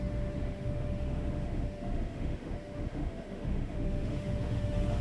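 Car audio subwoofers playing loud deep bass, heard at close range from inside the vehicle, a dense low rumble with a faint steady tone above it.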